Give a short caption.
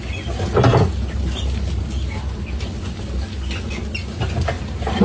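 Rats swarming over a glass-walled tipping-platform trap.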